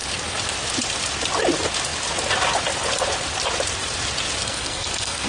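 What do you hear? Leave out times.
Steady rain falling on wet tiles.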